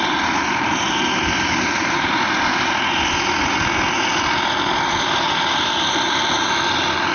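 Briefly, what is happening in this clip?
Radio-controlled model turbine helicopter hovering: the steady whine of its small jet turbine over the rotor noise, the high whine wavering up and down in pitch.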